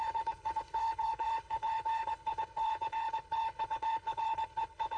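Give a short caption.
Morse code beeping from the RKO Radio Pictures opening logo: one high tone keyed on and off in rapid dots and dashes over old film-soundtrack hiss.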